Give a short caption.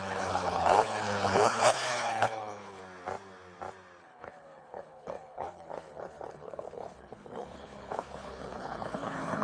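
Two-stroke Vespa scooter engine fitted with a 144 cc Quattrini kit, swelling and fading as it is ridden along the road.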